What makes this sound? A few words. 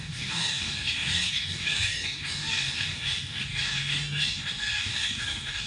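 animal calls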